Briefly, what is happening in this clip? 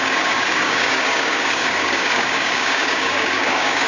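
Portable bandsaw sawmill's engine running steadily with no change in speed, the saw head raised and not cutting.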